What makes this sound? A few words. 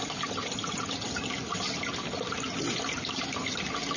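stream water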